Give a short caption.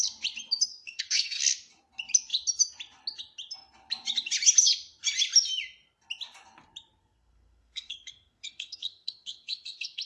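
European goldfinch singing a fast, chattering twitter of high notes.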